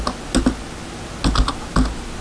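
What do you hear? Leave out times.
Computer keyboard being typed on: irregular keystrokes in two short runs with a brief pause between them.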